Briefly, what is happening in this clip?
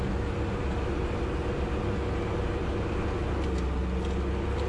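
Sherp amphibious ATV's diesel engine running steadily under load as it drives over river ice, heard from inside the cab.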